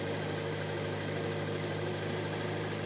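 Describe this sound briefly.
BMW K1100LT motorcycle's inline-four engine running steadily at a low cruising speed, under road and wind noise.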